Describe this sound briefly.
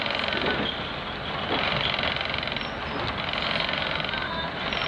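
Class 121 railcar's diesel engine running, heard from inside the passenger saloon, as the railcar slows to a stand.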